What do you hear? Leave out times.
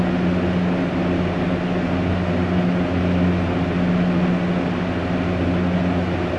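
Strong electric fan running steadily: an even rush of air over a low motor hum.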